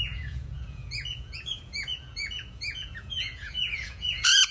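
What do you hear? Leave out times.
A flock of parrots chattering continuously.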